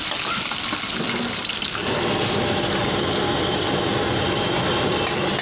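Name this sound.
wok frying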